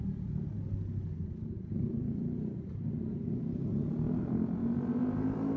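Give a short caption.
Yamaha Sniper 135 underbone motorcycle's single-cylinder four-stroke engine revving up and falling back over and over as the bike accelerates and slows through tight turns.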